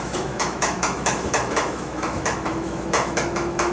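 Chalk writing on a chalkboard: a quick, fairly even run of short taps and scrapes, about four or five a second, as characters are written stroke by stroke.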